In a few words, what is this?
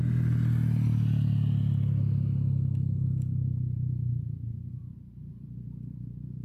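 vehicle engine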